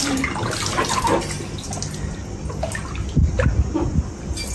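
Soft splashing and lapping of water in a plastic basin as a baby monkey swims and paddles. A few dull thumps come a little past three seconds in.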